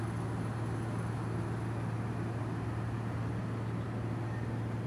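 Steady low drone of an idling engine, one unchanging low hum with a faint hiss over it.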